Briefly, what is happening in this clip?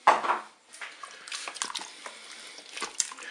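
Wooden spoon stirring white beans, carrots and peeled tomatoes in the cooking bowl of a Cookeo multicooker.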